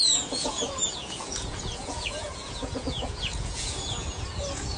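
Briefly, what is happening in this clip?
Chickens clucking in the background.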